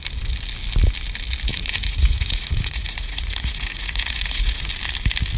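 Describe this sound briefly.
Dry weeds and grass burning in a field fire, crackling and hissing steadily with many sharp pops.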